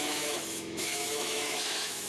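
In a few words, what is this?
air saw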